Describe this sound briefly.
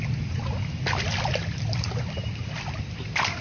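Irregular splashing of shallow lake water as a hooked fish thrashes at the surface and is hauled in and lifted out, over a steady low rumble.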